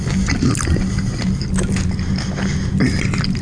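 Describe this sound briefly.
Close-miked chewing of loaded tater tots, with small clicks and scrapes of a fork against the plate, over a steady low hum.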